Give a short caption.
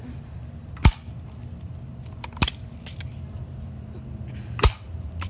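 Crosman Legacy 1000 multi-pump air rifle being pumped: four sharp clacks from the pump lever being worked.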